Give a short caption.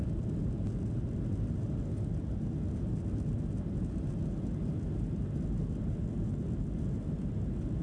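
Jet airliner's engines heard from inside the passenger cabin as the plane taxis: a steady, low noise that holds even throughout.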